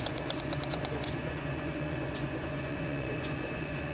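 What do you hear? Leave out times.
Steady machine hum, with light clicks and taps of small brass steam-engine parts being handled as the piston is worked in its cylinder.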